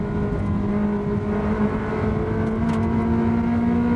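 Ferrari 360 Challenge race car's V8 engine at high revs, heard from inside the cockpit: one steady note that climbs slowly in pitch in the second half as the car accelerates.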